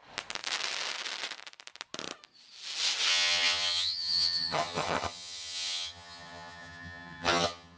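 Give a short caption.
Brothers Pyrotechnics 'Shotgun Wedding' firework firing a rapid series of shots: hissing launches and sharp cracking reports.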